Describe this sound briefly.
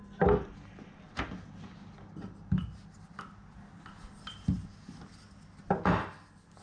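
Wooden rolling pin rolling out puff pastry on a floured tabletop, with about six irregular knocks and thuds as it is pushed back and forth.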